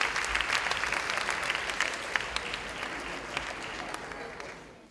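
Audience applauding in a theatre, a dense patter of many hands clapping that fades out near the end.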